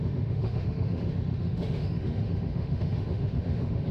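Purushottam Express passenger train running at speed, heard from inside the coach through an open barred window: a loud, steady rumble of wheels on the track.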